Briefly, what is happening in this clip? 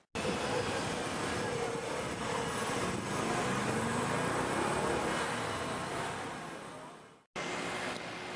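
Shallow stream water rushing and splashing over rocks and stepping stones, a steady loud rush. It comes in several separate takes, each fading out into a brief silence before the next starts abruptly.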